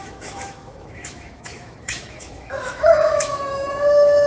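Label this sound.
rooster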